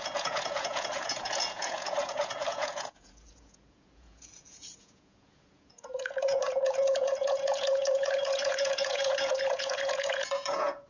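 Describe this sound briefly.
Wire whisk stirring sauce in a stainless steel saucepan: rapid metal scraping and clinking against the pan, in two stretches with a pause between them. In the pause, a brief soft hiss as a pinch of salt is sprinkled in.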